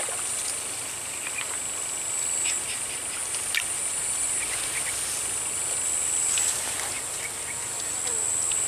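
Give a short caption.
Steady high-pitched drone of insects.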